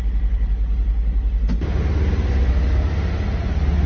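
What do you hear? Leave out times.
Polaris Ranger XP 1000 UTV's twin-cylinder engine, heard from inside the cab, started with the key and idling low.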